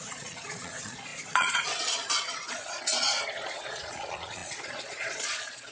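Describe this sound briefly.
Metal spoon clinking against a steel bowl and a metal wok as shrimp are added to a simmering curry, over a steady bubbling hiss. There are a few sharp clinks.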